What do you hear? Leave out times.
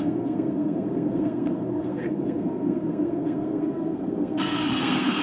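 Powered home-theatre subwoofer amplifier putting a steady low noise out through its speaker, with a few faint clicks as wires are handled.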